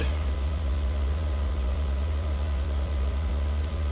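Two faint computer mouse clicks, one about half a second in and one near the end, over a steady low electrical hum.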